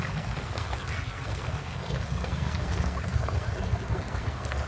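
Shallow creek water trickling steadily over stones, faint, over a low steady rumble.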